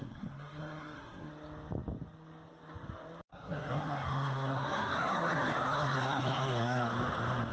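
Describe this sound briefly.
Historic rally car engines at speed. First a distant car's engine runs steadily under gusts of wind on the microphone.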